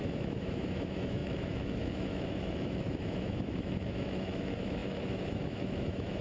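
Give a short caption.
Pegasus Quik flex-wing microlight in cruising flight: its engine drones at a steady pitch, mixed with a loud rush of wind on the microphone.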